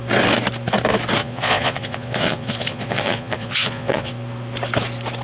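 Box cutter slicing through the packing tape and cardboard of a shipping box in a run of short, sharp scraping strokes, with the cardboard flap being pulled open near the end.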